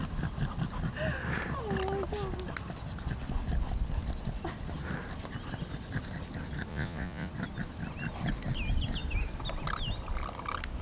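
Voices without clear words, such as shouts or laughter, over a steady low rumble, with a few short high chirps about eight and a half to nine and a half seconds in.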